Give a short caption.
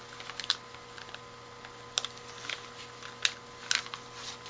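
Handling of small carburetor kit parts in a plastic parts bag on a workbench: scattered light clicks.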